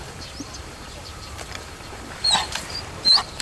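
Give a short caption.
Black Russian terrier giving a few short, high-pitched whining yelps in scattered bursts.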